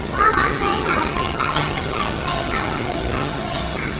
斗六火車站, Douliu City - walking in the Station
walking in the Station